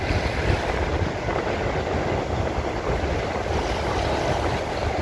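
Wind buffeting the microphone in irregular low gusts, over the steady wash of small waves breaking at the shoreline.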